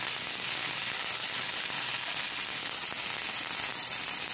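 Monkey head mushroom steak sizzling in oil in a non-stick frying pan, pressed down under a slotted spatula: a steady hiss with scattered small pops.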